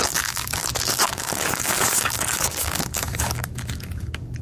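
Foil wrapper of a 1999 Donruss football card pack crinkling and tearing as it is opened and the cards are pulled out. The crinkling dies down after about three seconds, leaving a few faint ticks.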